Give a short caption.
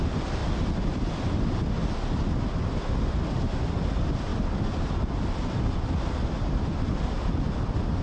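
Steady wind rushing over the microphone of a car-mounted camera while driving, with low road noise underneath.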